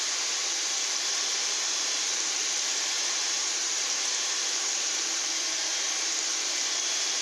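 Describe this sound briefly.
Electric hand mixer running steadily at one speed, its twin wire beaters whisking a thin mixture of softened dates, date jaggery and oil in a glass bowl.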